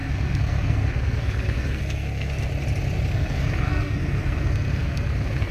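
Diesel tractor engine running steadily as it hauls a trolley heaped with sand over loose sand.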